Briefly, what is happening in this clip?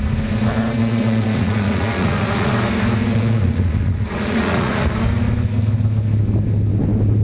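Multirotor drone's electric motors and propellers buzzing loudly, heard close up from a camera on the drone itself. A steady low hum runs under a thin high whine whose pitch wavers slightly as the motors change speed in flight.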